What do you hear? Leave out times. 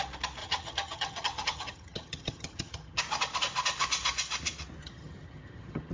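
Stainless steel flour sifter clicking rapidly in three bursts as its handle is worked and flour falls through the mesh. Before and after, a spatula scrapes and mashes butter and sugar against a glass bowl.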